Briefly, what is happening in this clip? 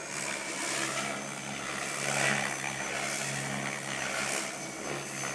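KDS Agile 7.2 RC helicopter's main rotor and drivetrain in hard 3D flight, the blade noise surging up and down in level.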